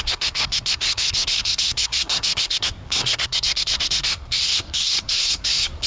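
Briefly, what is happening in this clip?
Aerosol can of black peel-off spray paint spraying, a hiss broken into many quick short bursts.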